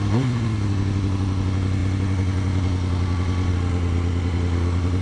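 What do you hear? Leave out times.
Kawasaki ZX-6R 636 sportbike's inline-four engine running at low revs.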